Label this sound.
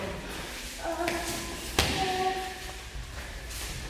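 kick impact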